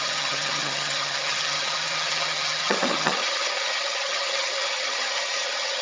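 Electric kettle popcorn machine running as it warms up: a steady hum and hiss. About two and a half seconds in there are a few short knocks, and the low hum stops.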